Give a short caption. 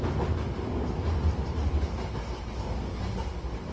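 Hankyu 1000-series electric commuter train running, heard from inside the car by the doors.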